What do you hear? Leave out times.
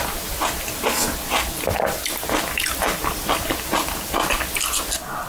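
Close-miked eating: chewing and biting a mouthful of bibimbap and kimchi soft tofu stew.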